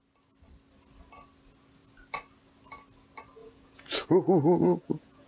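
A short wordless vocal sound with a wavering pitch about four seconds in, over a quiet room with a faint steady hum and a few faint light clicks.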